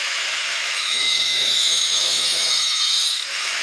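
Makita 4-inch angle grinder with a diamond blade running, grinding along the cut edge of a tile to clean it up: from about a second in the sound turns brighter with a high steady whine while the blade is on the tile, easing off shortly before the end.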